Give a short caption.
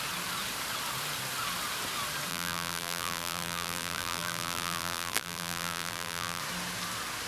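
Ross Fountain's water splashing steadily into its stone basin, with people's voices faint underneath.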